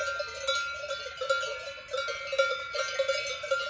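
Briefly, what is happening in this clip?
Many cowbells worn by grazing cattle clanging at once, an irregular, overlapping jangle of bells at several different pitches as the animals move their heads while feeding.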